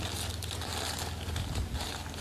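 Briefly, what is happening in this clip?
Plastic courier mailer bag crinkling as it is cut open with scissors and handled, with scattered sharp clicks.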